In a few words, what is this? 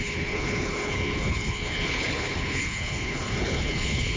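model aircraft engine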